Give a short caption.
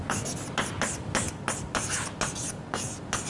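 Chalk writing on a blackboard.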